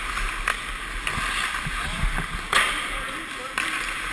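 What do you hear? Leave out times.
Ice hockey skates carving and scraping on the rink ice, a steady hiss as heard from a helmet-mounted camera, with a few sharp clacks scattered through it.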